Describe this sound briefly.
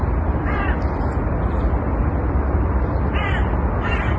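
A crow cawing: one caw.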